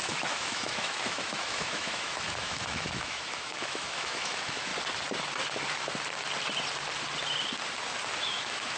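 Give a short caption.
Steady rain falling, an even hiss with scattered sharp ticks of drops through it.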